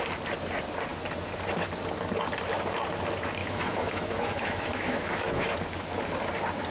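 A litter of puppies eating together from one shallow dish: irregular wet smacking and lapping with scattered short clicks, and paws shuffling on newspaper.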